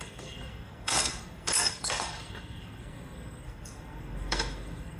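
A few short scrapes and knocks as small sewing machine parts are picked up and handled, about a second in, near the middle and once more near the end.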